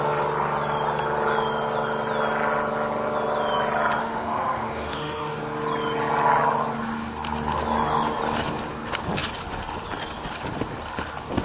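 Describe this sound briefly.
Spray helicopter flying over, a steady engine and rotor drone with several held tones that swells and fades.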